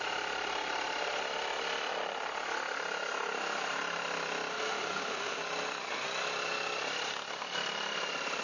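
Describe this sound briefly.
Yuri JS70L 710 W electric jigsaw running steadily under load as it cuts a thick wooden plank at a 45-degree bevel: a continuous motor whine over the reciprocating blade's sawing.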